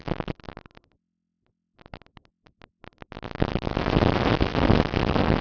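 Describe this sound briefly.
Loud, distorted rushing wind noise on the onboard camera of a HobbyKing Bixler model plane in flight. It comes in patches that start and stop abruptly.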